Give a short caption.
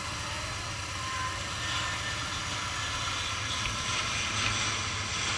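Motorcycle engine idling steadily while stopped.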